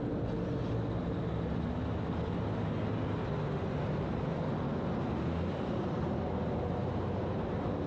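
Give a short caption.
Car on the move: steady engine and road noise.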